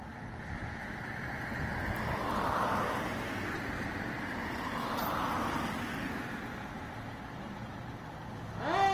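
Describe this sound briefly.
2009 KME pumper fire engine idling with a low rumble.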